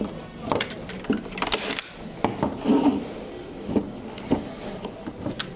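Irregular sharp clicks and knocks from a wooden stretcher frame and linen canvas being handled on a table, as the canvas is pulled taut along the frame's edge. There are about a dozen clicks of uneven loudness, and a short low thud a little past halfway.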